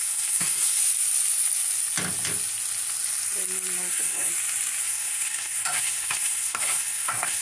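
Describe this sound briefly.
Chopped preserved radish sizzling in hot oil in a nonstick wok as it is stir-fried, with frequent clicks and scrapes of the stirring utensil against the pan.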